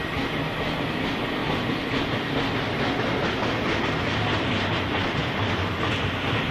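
Freight train of loaded container wagons rolling past, a steady rumble of steel wheels on rail with a rapid clicking of wheels over rail joints, thickest through the middle.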